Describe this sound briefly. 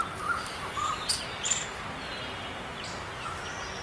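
Outdoor ambience.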